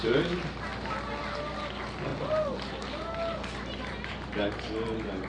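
People's voices with no guitar playing: a high voice makes a few drawn-out calls that rise and fall in pitch, and there is short talk near the end, over a steady low hum.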